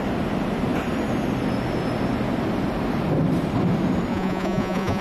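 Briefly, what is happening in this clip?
Hot air gun blowing steadily, a constant rushing of air.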